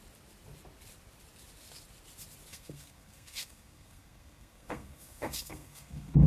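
A kitten playing with a tinsel toy: faint rustling and light taps, then a cluster of knocks and one loud thump about six seconds in as it jumps against the wall and the cloth-covered box it stands on.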